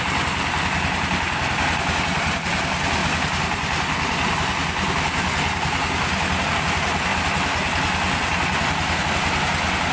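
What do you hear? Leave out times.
Diesel-driven mobile corn sheller running steadily under load. The engine runs evenly beneath the dense rattle of the threshing drum as cobs are fed in and shelled kernels pour out of the chute.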